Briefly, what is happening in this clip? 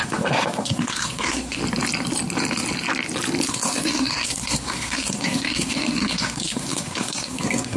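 Close-miked chewing of mouthfuls of rice with salted pollock roe, full of wet mouth clicks and smacks.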